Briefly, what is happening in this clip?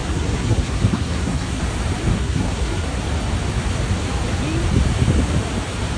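Horseshoe Falls at Niagara Falls pouring over the brink close by: a loud, steady rush of falling water, heaviest in the low end.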